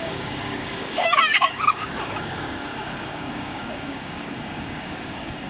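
A short high-pitched vocal sound with wavering pitch about half a second in, followed by a sharp click, over a steady background hum of outdoor noise.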